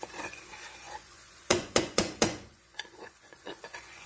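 Food sizzling softly in a frying pan, with four quick, sharp knocks about two seconds in as a utensil is tapped against the cookware.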